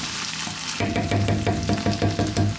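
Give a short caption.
Chopped onion, carrot and tomato paste sizzling and crackling in a frying pan while a wooden spatula stirs them.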